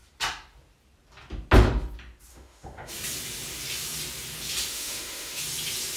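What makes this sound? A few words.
water tap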